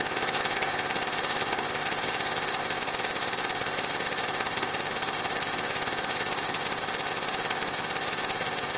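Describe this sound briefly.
Super 8mm film projector running steadily: an even mechanical whir with a constant tone in it.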